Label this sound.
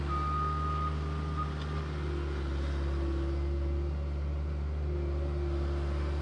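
skid steer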